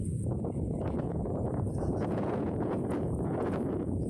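Wind buffeting the phone's microphone: a loud, steady low rumble.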